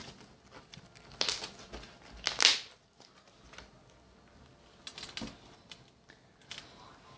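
Shaving-foam slime being kneaded and squeezed between the hands, giving a few short pops as air pockets burst, the loudest about two and a half seconds in, with smaller clicks later.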